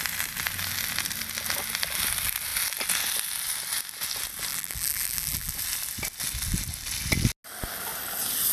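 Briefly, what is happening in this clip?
Diced chicken breast and onions sizzling in melted tail fat in a steel saç pan over a wood fire, a steady hiss dotted with crackling pops. A metal spoon stirs the meat around the pan.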